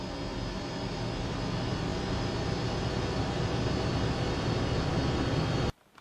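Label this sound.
film score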